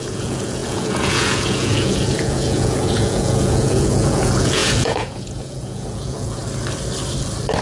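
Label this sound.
eating, boiling water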